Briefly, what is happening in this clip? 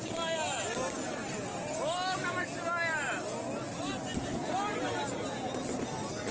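Crowd of many voices calling out at once and overlapping, pitches rising and falling, over a noisy hubbub. A few sharp cracks cut through.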